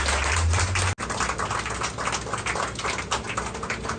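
A small group applauding by hand, a quick, uneven patter of many claps. The sound drops out for an instant about a second in, then the clapping continues.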